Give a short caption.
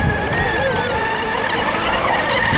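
Radio-controlled Mono 2 class model racing boats speeding around a buoy course, their motors giving a steady high whine made of several tones that rise and fall in pitch as the boats turn, with a hiss of spray and water.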